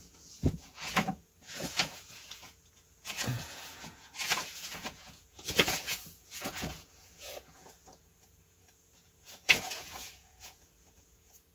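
Paper pages of a book being turned and leafed through: a string of short, irregular rustles and swishes, the loudest one near the end.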